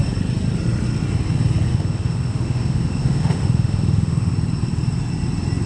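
Outdoor ambience: a steady low rumble with a steady high-pitched drone of several thin tones above it, and one faint tick about halfway through.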